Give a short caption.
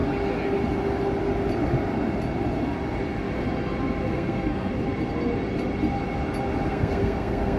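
Vande Bharat Express electric multiple-unit train rolling slowly past, a steady run of wheel and running noise with a few held, even tones over it.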